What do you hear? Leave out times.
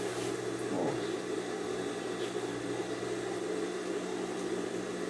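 Sewing machine running steadily, stitching a seam along lace trim, with a faint tick now and then.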